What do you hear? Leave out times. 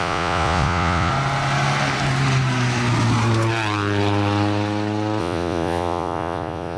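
Rally car engines at full throttle, revving up through the gears, the pitch dropping at each gear change as the cars come down the stage.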